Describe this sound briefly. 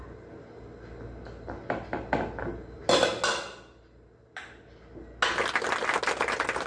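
A utensil clicking and scraping against a plate and glass bowl.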